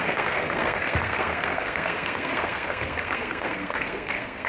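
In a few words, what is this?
applause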